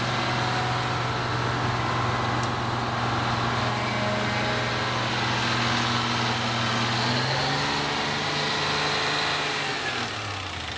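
Diesel engine of a Detroit Diesel-powered cab-over truck heard from inside the cab, running steadily. Its note shifts about two-thirds of the way in and the sound eases off a little near the end.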